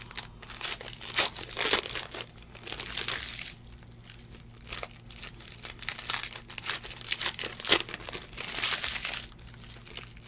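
Foil trading-card pack wrapper crinkling in the hands as a pack is torn open, in irregular crackly bursts.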